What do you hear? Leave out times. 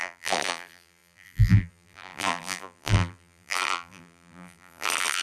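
FN SCAR-16S rifle being field-stripped by hand: irregular metallic clicks and clacks with short scraping slides as the trigger group and stock come off and the recoil spring assembly and bolt carrier are drawn out of the receiver. A few heavier knocks come as parts are set down.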